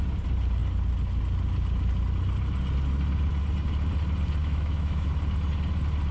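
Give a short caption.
Cessna 150J's Continental O-200 four-cylinder engine and propeller running at low taxi power, heard inside the cabin: a steady low drone whose pitch shifts slightly up and down a few times.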